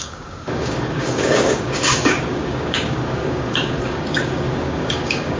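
Close-miked wet chewing and lip-smacking of juicy pineapple chunks, scattered sharp smacks with a couple of louder ones about one and a half seconds in. A steady low hum comes in about half a second in.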